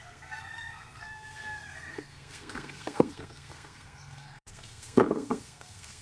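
A rooster crowing once, one drawn-out call that trails off, followed by a few sharp knocks, the loudest about four and a half seconds in.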